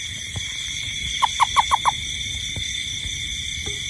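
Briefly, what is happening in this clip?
Steady, high night-time insect trilling.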